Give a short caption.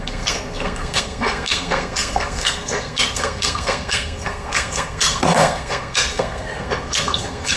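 A person chewing sea snail meat, close to the microphone.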